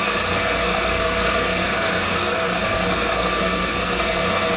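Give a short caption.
Vertical milling machine running.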